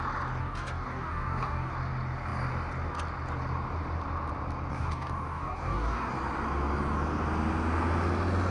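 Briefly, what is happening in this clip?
Cummins ISC diesel engine of a 2002 Blue Bird CS city bus running.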